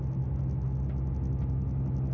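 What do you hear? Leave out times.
Loaded heavy truck's diesel engine pulling steadily up a long climb, heard from inside the cab as a loud, even drone with road rumble.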